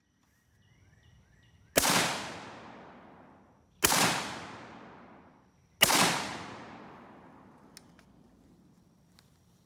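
Three rifle shots from an M16A2-style rifle, fired about two seconds apart, each sharp crack followed by a long fading echo. They are a three-round zeroing group.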